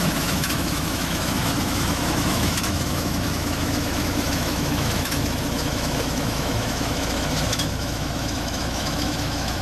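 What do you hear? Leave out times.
Tractor diesel engine running steadily while the front-mounted reaper binder cuts and ties wheat.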